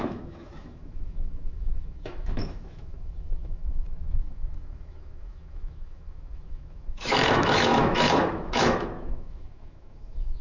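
Power drill driving screws through corrugated metal roofing sheets: a couple of short bursts near the start, then a louder run of four pulses about six and a half to eight and a half seconds in as a screw is driven home.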